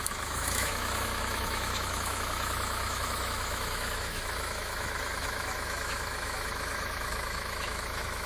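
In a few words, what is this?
tractor engine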